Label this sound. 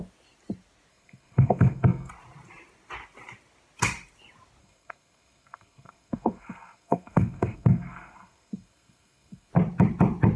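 knocking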